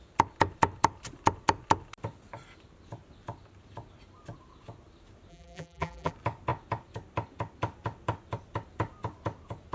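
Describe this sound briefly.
Cleaver chopping tomatoes on a wooden cutting board.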